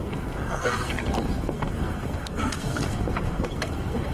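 Wind rumbling on the microphone over water slapping against a boat's hull, with a few small splashes as a released musky kicks at the surface and swims off.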